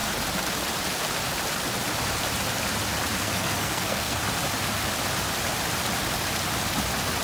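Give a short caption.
Water falling in thin streams and sheets over an artificial rock waterfall fountain and splashing into the pool below: a steady hiss of falling water.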